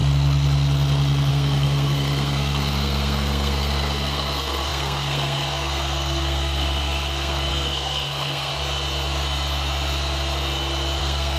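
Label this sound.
machine polisher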